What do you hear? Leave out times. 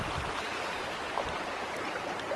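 Shallow mountain creek running over stones, a steady rush of water.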